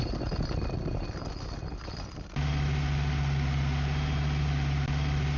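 An engine running, rough and noisy at first, then settling about two and a half seconds in into a loud, steady low drone that dips briefly near the end.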